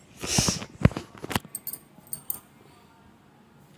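A metal slotted spoon clinks and scrapes against an iron kadhai of hot frying oil several times in the first two and a half seconds, with one short hiss among the clinks.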